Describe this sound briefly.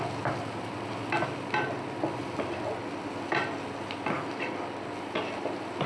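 Diced green capsicum frying in butter with onion and garlic in a non-stick pan, giving a steady sizzle.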